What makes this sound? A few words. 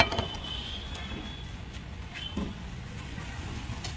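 ice shaver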